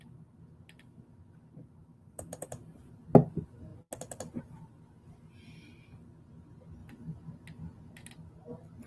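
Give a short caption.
Computer keyboard and mouse being worked.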